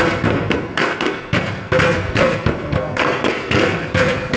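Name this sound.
percussion sticks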